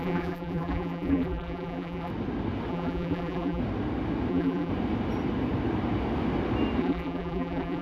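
KRL Commuterline electric train running along the track, heard from inside the carriage: a steady rumble of wheels on rail.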